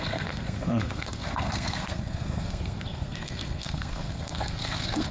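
Water and mud sloshing in a flooded rice paddy, with scattered small splashes as seedbeds are worked by hand.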